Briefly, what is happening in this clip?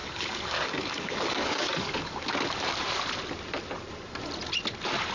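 Water splashing as a sturgeon thrashes in a landing net at the boat's side and is hauled up out of the water. Several sharp knocks and clatters come in among the splashing.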